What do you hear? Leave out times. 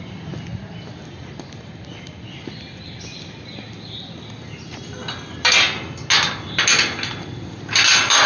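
Steel flat-bar gate being handled and opened.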